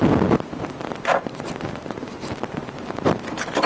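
A steel awl rasping in a slit in a thin wooden disc, widening it: four short scrapes, the first and longest at the start.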